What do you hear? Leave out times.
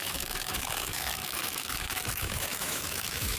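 Brown masking paper and masking tape being peeled off a painted boat hull, with the paper crinkling and rustling in continuous irregular crackles.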